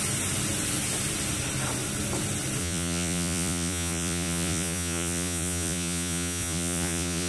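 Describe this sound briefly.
Sliced vegetables (zucchini, carrots, bell peppers) sizzling steadily in an oiled frying pan as they sauté over lowered heat, stirred with a wooden spatula.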